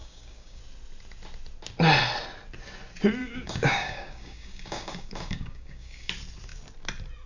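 Hands prying and pulling at the stuck-on rubber front cover of a Blackmagic Cinema Camera 2.5K: scattered scraping and rubbing noises against the metal body, the loudest about one and a half and three and a half seconds in.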